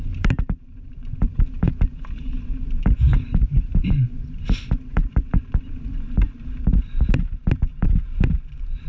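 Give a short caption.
Fat bike being ridden over sand, heard from a bike- or body-mounted action camera: a steady low rumble of tyres and wind on the microphone.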